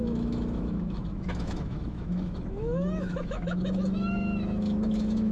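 Engine of a rally-prepared Lexus LX570 pulling hard on a dirt track, heard inside the cabin: a steady drone whose pitch dips briefly a couple of times midway and then holds, with knocks and rattles from the rough ground.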